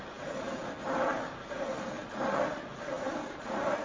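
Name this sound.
drawing machine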